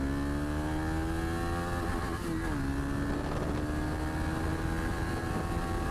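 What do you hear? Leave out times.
KTM Duke 250's single-cylinder four-stroke engine, its exhaust running without the dB killer.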